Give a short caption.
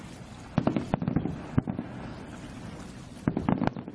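Aerial firework shells bursting, a steady run of irregular bangs and booms, some coming in quick clusters.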